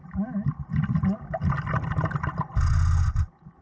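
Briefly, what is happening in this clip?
Underwater breathing through a dive regulator.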